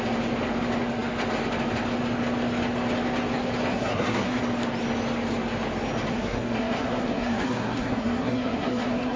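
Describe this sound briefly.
Passenger ship's engine droning steadily as the boat cruises, heard from the deck.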